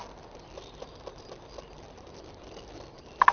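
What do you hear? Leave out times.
A woodpecker drumming on a tree trunk.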